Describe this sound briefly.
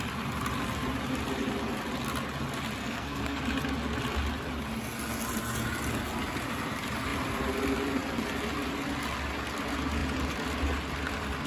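Model passenger train running around the layout: a steady rattle of wheels on the track with a low motor hum, swelling a few times as the train passes close.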